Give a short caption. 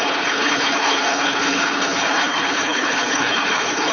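Metal lathe running at a steady speed with a turning tool cutting a small steel pin held in the chuck. It gives an even machine hum over a constant low drone.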